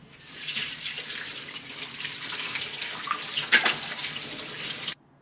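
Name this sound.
water tap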